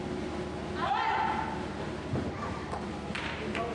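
A single short, loud shout about a second in, rising then holding its pitch, over a steady murmur; a few sharp taps follow near the end.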